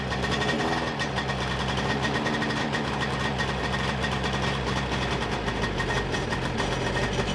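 Restored Sea-Doo XP race ski's two-stroke engine idling steadily out of the water on one of its first runs after the rebuild, burning 100-octane race-gas mix.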